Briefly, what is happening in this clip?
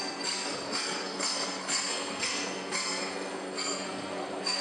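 Glazed tile roll forming machine running.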